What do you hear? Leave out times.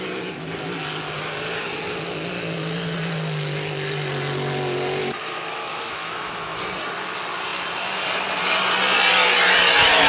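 Grand Prix class hydroplane's V8 engine running flat out on the course, a steady high drone.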